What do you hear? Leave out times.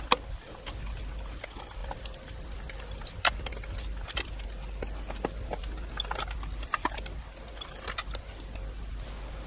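Screws being undone from the metal frame of a computer card cage, with irregular small metallic clicks and taps of screwdriver, screws and parts being handled, over a steady low hum.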